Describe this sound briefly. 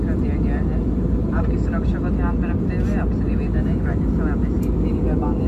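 Airliner cabin noise heard from a window seat: the steady, loud noise of the jet engines and rushing air.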